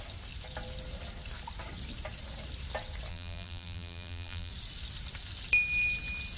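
A metal lid strikes the rim of a metal cooking pot about five and a half seconds in, a single clang that rings for about a second. Before it, a few faint ticks and crackles sit over a steady hiss from the wood fire under the pot.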